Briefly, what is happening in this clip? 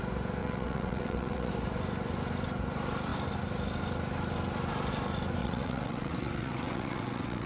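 Motor-driven sugarcane juice press running steadily, its ridged steel rollers crushing sugarcane stalks.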